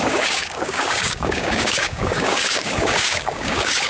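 Footsteps of a person walking across river ice through wet, slushy snow, about two steps a second.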